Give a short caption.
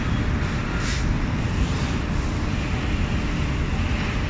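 Cyklop pallet press and roller conveyor running steadily while compressing a stacked pallet of corrugated cardboard. Several short bursts of hiss cut through.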